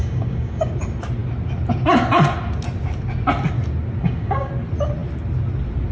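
Small fluffy dog whining and yipping in short pitched calls at its ball stuck under the sofa, with two louder barks in quick succession about two seconds in.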